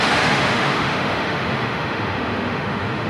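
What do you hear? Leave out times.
Coupled Hayabusa and Komachi Shinkansen set (E5 and E6 series) passing through a station at full speed without stopping.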